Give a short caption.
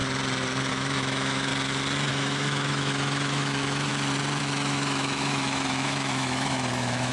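Pickup truck engine running hard under load, pulling a sled, with a rushing exhaust and tyre noise.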